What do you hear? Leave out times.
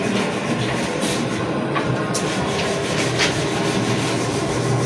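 Steady low background hum of a workshop.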